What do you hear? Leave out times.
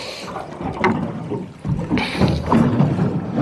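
Choppy sea slapping and splashing against the hull of a small anchored boat.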